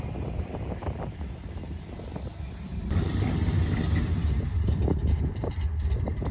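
Car engines at low speed: a black Mercedes-AMG SL roadster rolling past with a low engine rumble. About two and a half seconds in, after a cut, comes a louder, deeper engine rumble with an uneven pulse.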